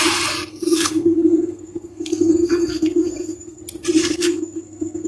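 Pen scratching on paper while writing a word by hand, in several short strokes, over a steady low hum.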